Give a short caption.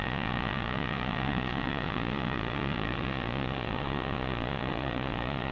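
Steady low hum with an even rushing noise, unchanging throughout.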